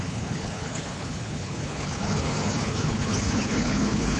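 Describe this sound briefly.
Steady roadside traffic noise.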